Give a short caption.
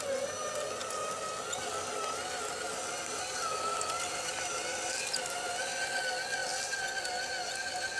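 Electric motor and gear whine of an RC4WD Trail Finder 2 scale crawler truck, rising and falling in pitch with the throttle as it crawls.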